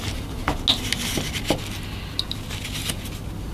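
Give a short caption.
Whittling knife cutting across the grain of a small wooden block: irregular crisp clicks and short slicing scrapes as chips are cut and broken away.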